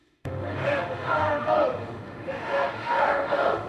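A crowd of protesters chanting a slogan in unison, echoing; the chanted phrase comes twice.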